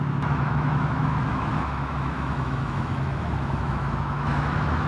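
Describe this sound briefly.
Classic and everyday cars driving past one after another, engines pulling under road and tyre noise.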